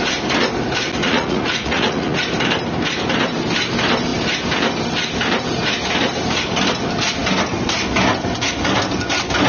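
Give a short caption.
Multi-station cold-heading machine running at speed, forming aluminium blind rivets: a fast, regular metallic clatter of forming strokes over a steady high hiss.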